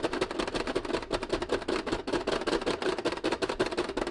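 Pie Face Showdown toy clicking in a rapid, even run as its round counts down before the arm flips.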